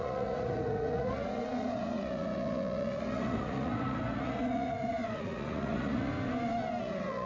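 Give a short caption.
FPV quadcopter motors and propellers whining in flight, several close pitches rising and falling together as the throttle changes.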